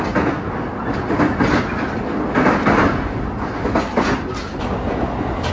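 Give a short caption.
Local train on the Oito Line running steadily, heard from inside the carriage: a continuous rumble with the clack of the wheels over rail joints coming through irregularly.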